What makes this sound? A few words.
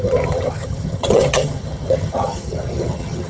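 toy blaster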